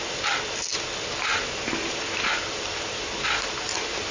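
Salted dried fish being pulled apart by hand and eaten, giving a few faint dry crackles. A soft tick recurs about once a second behind it.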